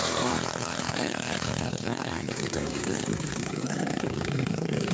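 Racing lawnmowers' small petrol engines running at speed around the track, a steady engine drone.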